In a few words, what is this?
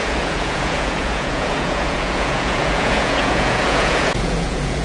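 ocean waves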